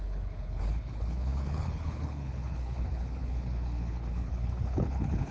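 GMC C7500 work truck's Duramax V8 diesel engine running as the truck drives slowly past, a steady low engine note that eases a little near the end.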